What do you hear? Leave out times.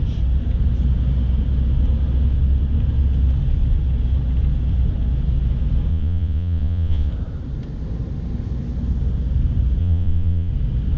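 Inside a moving car's cabin: a steady low rumble of engine and road noise.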